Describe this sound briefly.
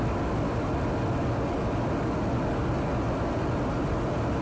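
Steady, loud roar of jet engines and rushing air inside a KC-135 Stratotanker in flight, with a faint steady hum under it.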